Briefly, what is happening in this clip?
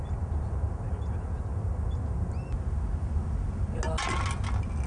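Steady low rumble of a car driving.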